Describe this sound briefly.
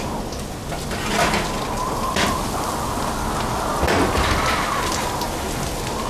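Kitchen work at a stove: a few sharp clinks and knocks of pots and utensils.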